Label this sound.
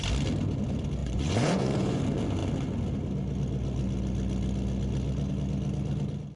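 engine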